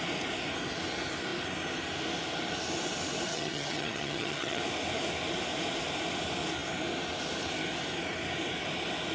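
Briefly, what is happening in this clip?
Vacuum cleaner motor running steadily with a loud whine, sucking dust out of a PC case fan.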